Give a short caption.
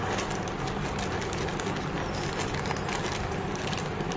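White plastic mailer bag being handled and opened, its polythene giving many short crackles over a steady low background rumble.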